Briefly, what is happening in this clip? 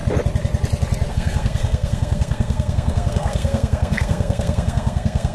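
A small engine running steadily at an even speed.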